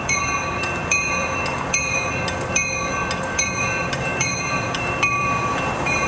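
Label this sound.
train horn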